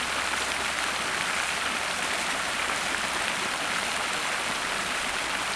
great Rundale manor, with botanical garden and fountain
12 September, 14:30